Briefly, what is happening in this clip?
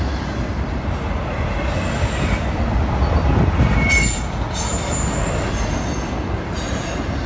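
Freight train cars rolling past with a steady rumble of wheels on rail.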